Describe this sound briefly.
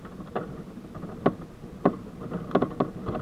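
A Jeep Wrangler YJ crawling over a rocky dirt trail: the engine runs steadily underneath frequent irregular knocks and rattles as the vehicle jolts over rocks, coming in clusters several times.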